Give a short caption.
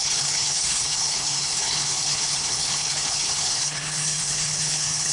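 Turbocharged 1.5-litre engine of a Toyota Avanza Veloz at highway speed, heard from inside the car.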